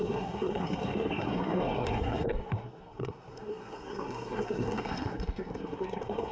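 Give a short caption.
Scuba regulator breathing.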